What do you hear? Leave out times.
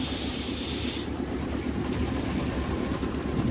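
JR West 105 series electric train pulling in and stopping.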